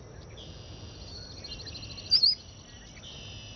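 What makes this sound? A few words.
red-winged blackbird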